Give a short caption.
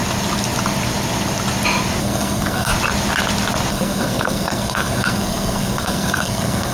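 Young raccoons eating dry food and crackers, with scattered crunches and clicks of chewing that come in small clusters.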